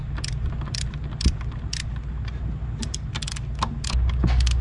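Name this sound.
ratchet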